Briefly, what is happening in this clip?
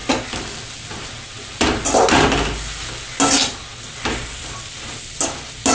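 Metal spatula scraping and knocking against a metal kadai while stir-frying moringa leaves with scrambled egg, in irregular strokes with quick flurries, over a faint sizzle.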